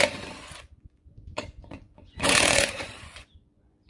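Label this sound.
impact wrench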